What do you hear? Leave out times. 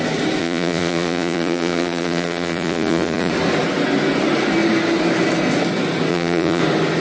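Vacuum cleaner running steadily over a heavily soiled carpet, with scattered crunching crackles as grit and debris are sucked up.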